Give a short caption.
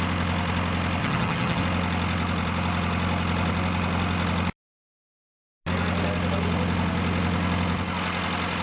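Diesel engine of a mini tractor puller idling steadily at a low, even beat.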